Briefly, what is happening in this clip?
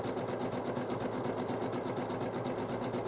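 Singer Heavy Duty 6805 sewing machine running steadily, stitching a dense zigzag overlock-type edge finish at 1 mm stitch length.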